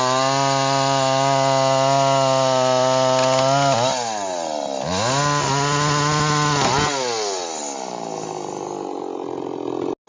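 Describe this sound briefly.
Two-stroke chainsaw cutting through mahogany logs, its engine note repeatedly sagging under load in the cut and climbing back, with long stretches held at steady full throttle.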